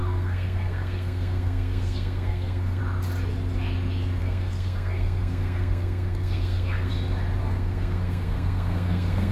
Taipei Main Station - Railway platforms